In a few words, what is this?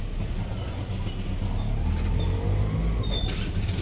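rickshaw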